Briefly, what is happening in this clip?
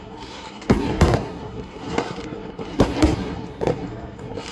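Alpha Fireworks Venom firework going off.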